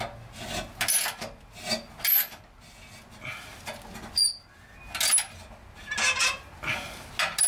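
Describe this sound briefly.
Hand tools working the bolts that join an exhaust pipe flange to the catalytic converter: runs of quick clicking and sharp metal clinks as the bolts are run in and tightened.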